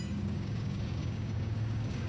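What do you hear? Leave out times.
A BNSF freight train's diesel locomotives run past with a steady low rumble while the lead locomotive's air horn sounds a chord in a long, long, short, long sequence, the standard grade-crossing signal.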